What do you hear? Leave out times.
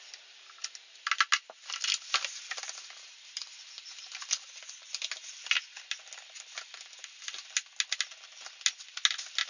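Plastic bag crinkling and rustling, with many small clicks and taps of plastic parts and tools being handled while the blower's starter housing is put back together.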